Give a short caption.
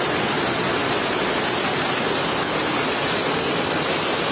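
Torrential downpour on a street: a loud, dense, unbroken hiss of heavy rain.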